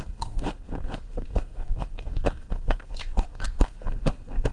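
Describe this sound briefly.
Close-miked biting and chewing of hard, frozen purple ice sticks: a fast, continuous run of crisp crunches.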